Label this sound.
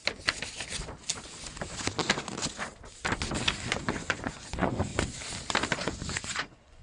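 paper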